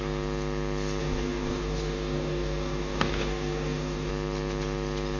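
Steady electrical mains hum, several even tones held without change, with a few faint ticks and a slightly louder click about three seconds in.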